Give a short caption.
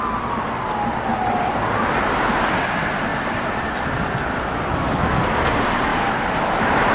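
A loud diesel fire engine pulls away.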